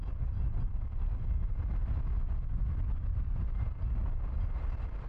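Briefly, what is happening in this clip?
Wind buffeting the camera microphone: a loud, steady low rumble with no distinct events.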